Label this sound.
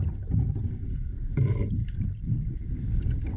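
underwater water noise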